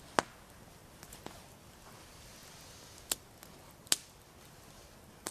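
Wood campfire crackling, with four sharp pops at irregular intervals among fainter ticks over a faint hiss.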